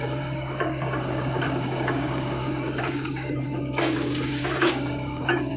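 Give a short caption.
Hydraulic excavator's diesel engine running steadily.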